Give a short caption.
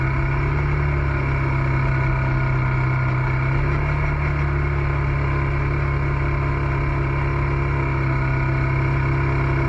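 ATV engine running steadily.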